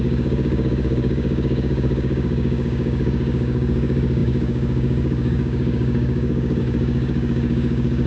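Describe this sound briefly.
2019 Kawasaki Ninja 400 parallel-twin engine idling steadily through an aftermarket full exhaust system: Akrapovic slip-on and Performa headers.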